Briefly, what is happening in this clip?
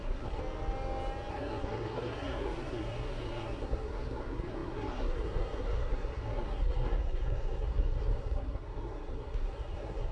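Diesel engine and hydraulics of a Doosan DX225LCA excavator working, with a steady whine.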